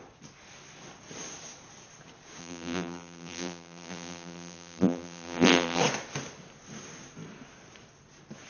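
A cardboard shipping box being handled on a wooden table: cardboard rubbing and scraping, with a few sharp knocks about five seconds in as the box is tipped and bumped.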